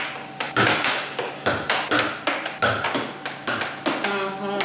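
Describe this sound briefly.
Air hockey mallet and plastic puck clacking.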